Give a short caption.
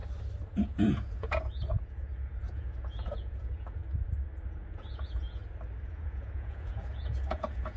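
Scattered short bird calls over a steady low rumble, with a few clicks and knocks from hands working plastic wiring connectors and harness in an engine bay.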